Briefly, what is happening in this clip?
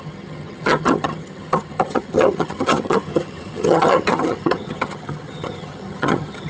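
Flat prying tool working at the edge of a plastic fuel pump access cover held down by strong adhesive, with irregular clusters of sharp clicks and cracks as the cover is levered up and the glue lets go.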